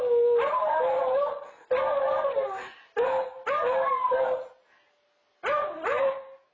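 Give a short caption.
Two beagles howling and baying together, a string of long wavering howls that overlap one another.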